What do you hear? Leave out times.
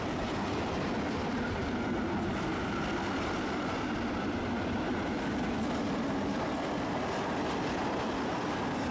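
Long train of loaded open-top freight wagons rolling past at speed on jointed track: a steady rumble of wheels with clickety-clack over the rail joints and a faint wavering whine from the wheels.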